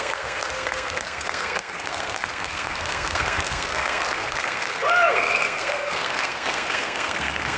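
Concert audience applauding steadily, a dense patter of many hands clapping. About five seconds in, one voice cheers with a short rising-and-falling whoop.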